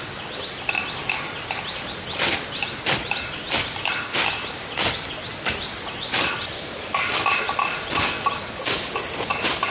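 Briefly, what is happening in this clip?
Insects buzzing steadily.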